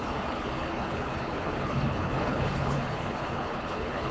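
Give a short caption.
Cabin noise inside a moving diesel railcar: a steady low rumble of engine and wheels on the rails.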